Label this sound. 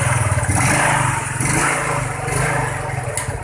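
scooter engine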